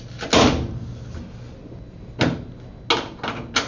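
Metal spring clips being pushed into the slots of a washer's top panel to secure the cabinet: one sharp snap about half a second in, then a few lighter clicks near the end.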